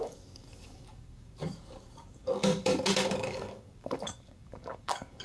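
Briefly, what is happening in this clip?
Swallowing gulps of water from an insulated bottle, heard close up, with the bottle knocking and clicking as it is handled.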